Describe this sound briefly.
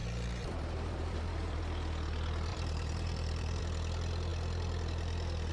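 Massey Ferguson 35 tractor engine running steadily under the load of pulling a disc harrow through sod. The engine note changes abruptly to a different pitch a few times.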